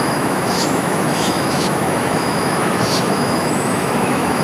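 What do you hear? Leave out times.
Insects chirping in a steady high-pitched pulsing pattern over a constant hiss, with a few faint clicks now and then.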